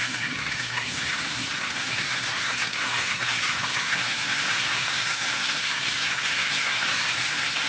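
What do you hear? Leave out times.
Moose chuck roast searing in hot canola oil in a stainless steel skillet.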